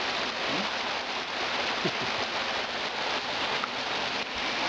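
Small waterfall rushing steadily as the creek pours over the rock lip and splashes into a pool below.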